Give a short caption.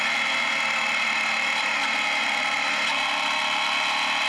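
Suzuki Gladius 645 cc V-twin motorcycle engine running under way, its pitch dipping and rising several times with throttle and gear changes.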